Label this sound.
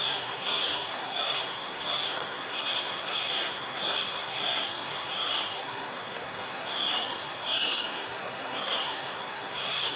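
bird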